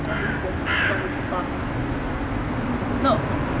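A crow cawing near the start, a short harsh call about a second in, during a pause in a woman's speech.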